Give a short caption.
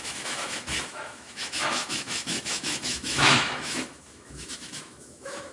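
Cloth rubbing quickly back and forth over a painted pine board, working in paste wax.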